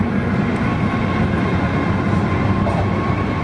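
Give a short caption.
Metra commuter train running at speed, heard from the cab car.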